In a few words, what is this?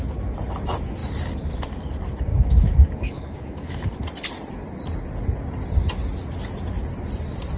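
animal call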